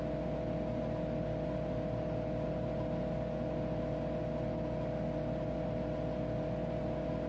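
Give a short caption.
Steady hum of a running Tektronix 4054A computer, with a constant mid-pitched tone over an even background whir.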